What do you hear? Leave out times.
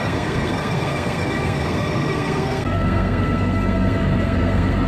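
CH-53E Super Stallion heavy-lift helicopter running with its rotors turning: a steady turbine whine with several high, steady tones over a low rotor rumble.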